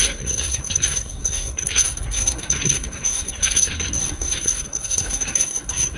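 Glass drops of a swaying crystal chandelier clinking and tinkling together in quick, irregular light clicks, set in motion by earthquake shaking.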